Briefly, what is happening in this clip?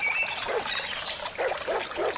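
Rural nature ambience: a steady trickle of running water with birds chirping and frogs croaking in quick repeated pulses.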